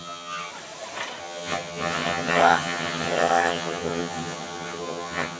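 JNR C61 20 steam locomotive hissing steam as it moves slowly forward, under the chatter and calls of children and other onlookers, with a few brief clicks.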